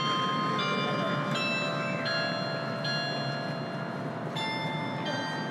Church of St. Anne, Kraków, Poland - (869 AB) Carillon
AB stereo recording of Carillon of Church of St. Anne at 6 pm on Sunday.
Recorded with a pair of Sennheiser MKH 8020, 17cm AB, on Sound Devices MixPre-6 II.
województwo małopolskie, Polska